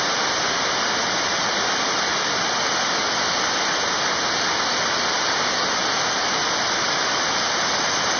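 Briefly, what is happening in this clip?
Steady, even hiss of forest background noise with a faint high-pitched drone; no woodpecker calls or tapping.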